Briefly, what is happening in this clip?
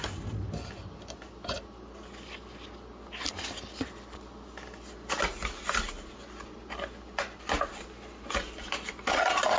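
Handling noise from the plastic carrying case of a portable mini gas stove as it is picked up and opened: scattered clicks and knocks.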